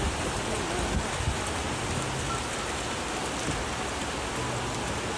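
Heavy downpour: steady rain pouring down onto a flooded street, with a couple of brief low thumps about a second in.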